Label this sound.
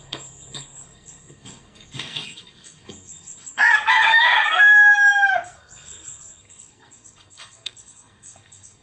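rooster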